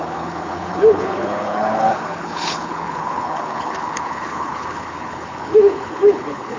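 Ural owl hooting: one deep hoot about half a second in, then two more close together near the end.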